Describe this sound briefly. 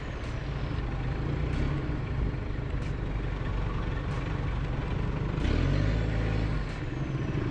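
Toyota Hilux Surf's 2L-TE turbo diesel engine running under varying load as the truck crawls over a rough trail, heard from inside the cab. Repeated sharp knocks and thuds come through as it bounces over roots.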